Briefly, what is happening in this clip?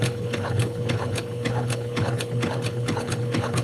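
Straight-stitch home sewing machine running, its motor humming steadily under a rapid even clatter of needle strokes as it top-stitches through folded denim layers of a flat felled seam.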